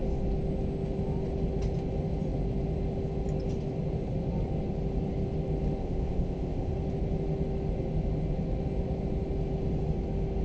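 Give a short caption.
Inside an Airbus A321's cabin while it taxis after landing: a steady low rumble of jet engines at idle and airframe noise, with a constant humming tone over it.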